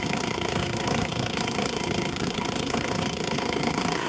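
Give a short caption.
Small gas engine of a hydraulic log splitter running steadily while logs are split.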